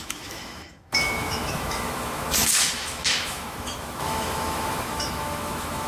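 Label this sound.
air rifle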